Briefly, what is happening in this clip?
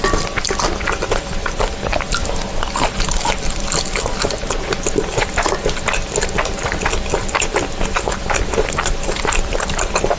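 Close-miked chewing and biting of malaxiangguo, a stir-fried mala dish of scallops, Chinese glass noodles and vegetables, with many small wet clicks and crunches from the mouth.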